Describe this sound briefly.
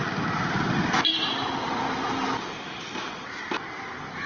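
Road traffic ambience: vehicles such as a truck and a scooter passing on a road give a steady rush of engine and tyre noise.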